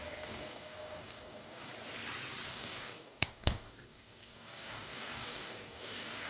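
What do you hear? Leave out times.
Shower water running with a steady hiss.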